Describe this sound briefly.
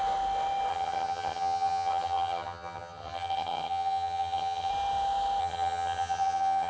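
Corded electric polisher running with a steady high whine as it scrubs a foamed fabric car seat.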